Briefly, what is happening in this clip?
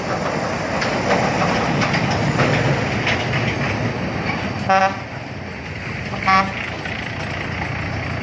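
Road traffic passing.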